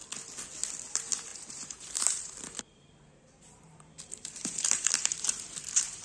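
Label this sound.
bubble wrap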